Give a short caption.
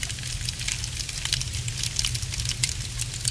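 Wood fire crackling in a fireplace: a dense, irregular stream of small sharp crackles and pops over a low steady rumble.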